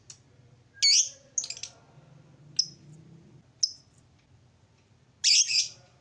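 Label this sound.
lovebird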